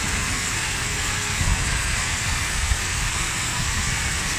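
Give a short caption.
Water pouring down a tall fountain wall and splashing onto the ground below, a steady, even rush with a low rumble under it.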